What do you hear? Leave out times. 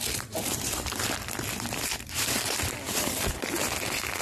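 Lined notebook paper and a clear plastic bag being crumpled and pulled open by hand: continuous irregular crinkling and rustling.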